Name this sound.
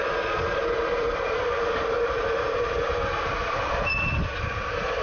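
steam locomotive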